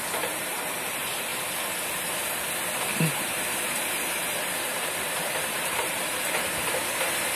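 Steady hiss of heavy rain during a thunderstorm, with scattered drops ticking close by and a brief low sound about three seconds in.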